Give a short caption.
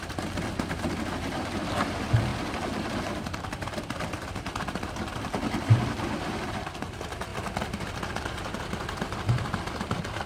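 Concrete pump truck running while it pumps concrete through the boom hose.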